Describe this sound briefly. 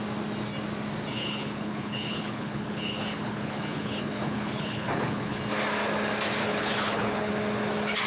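A vehicle's reversing alarm sounds a steady series of short high beeps over the constant low hum of the ship's machinery.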